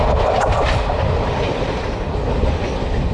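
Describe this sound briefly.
Indian Railways express train's coaches rolling past with the clickety-clack of wheels over rail joints, the last coach going by. The sound fades as the train moves away.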